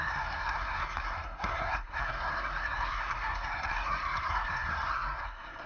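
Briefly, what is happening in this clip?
R/C Panther tank model driving, its electric drive motors, gearbox and plastic tracks whining and grinding over the sound unit's engine noise.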